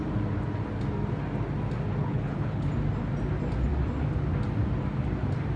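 Hong Kong MTR Tsuen Wan Line M-Train pulling away from the platform: a steady low rumble of the train's motors and wheels, building from about three and a half seconds in as it gathers speed.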